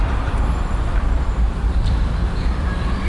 vordere wegabzweigung zum restaurant stereofeldaufnahmen im mai 08 - nachmittags
project: klang raum garten/ sound in public spaces - in & outdoor nearfield recordings
stadtgarten, weg zum restaurant